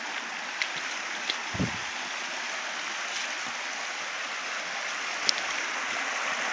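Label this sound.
stream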